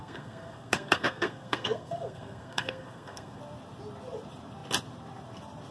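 Small sharp plastic clicks and taps from a fan wire's connector being worked onto a Raspberry Pi 4's GPIO header pins inside its plastic case: a quick cluster about a second in, another click near three seconds and a single one near five.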